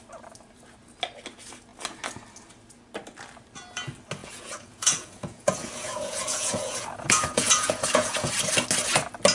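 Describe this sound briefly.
A metal spoon stirring thick ricotta filling in a stainless steel mixing bowl, scraping and clinking against the bowl in quick repeated strokes.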